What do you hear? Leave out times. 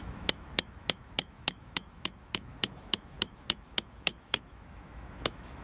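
A tent peg being hammered into the ground.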